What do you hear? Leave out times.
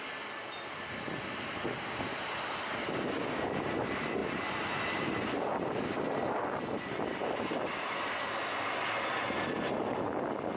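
Jet engines of a Batik Air Airbus A320 landing: a steady, loud rushing noise as it passes low on final approach and rolls out on the runway.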